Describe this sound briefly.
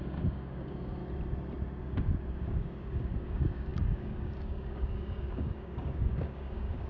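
Wind buffeting the microphone in uneven gusts over a steady low rumble, with water lapping against the side of an inflatable boat.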